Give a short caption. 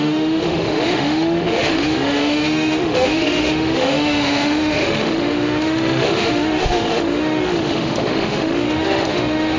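Suzuki LTR 450 quad's single-cylinder four-stroke engine at full throttle, close up from on the quad, its pitch climbing and dropping back again and again as it accelerates and shifts through the gears.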